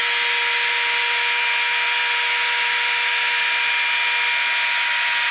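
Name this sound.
router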